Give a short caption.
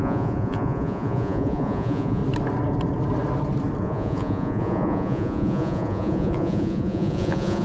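Bow-mounted electric trolling motor humming steadily, with a few light clicks over it.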